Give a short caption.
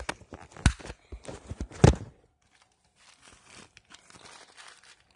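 Paper tea bags and their paper packaging being torn and crinkled by hand.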